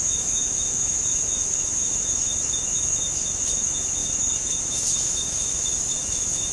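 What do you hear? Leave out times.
Steady high-pitched drone of a rainforest insect chorus.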